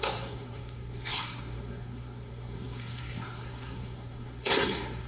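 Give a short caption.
Light clinks and taps of a small glass jar and its lid against a glass mixing bowl while whiskey is poured from the jar onto honey.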